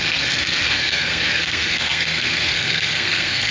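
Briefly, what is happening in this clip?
Raw chicken breasts sizzling on a smoking-hot enamelled cast-iron grill pan, a steady hiss.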